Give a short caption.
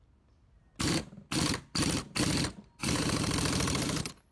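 Pneumatic impact wrench hammering in short bursts.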